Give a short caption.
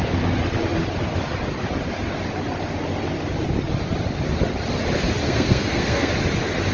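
Wind buffeting the microphone as a steady low rumble.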